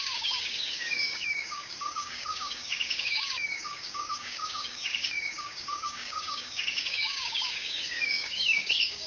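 Rainforest ambience: birds calling with short whistled chirps and warbles over a steady high insect buzz. The same calls recur about every three and a half seconds, and the sound cuts off suddenly at the end.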